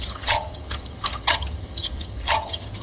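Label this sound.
clock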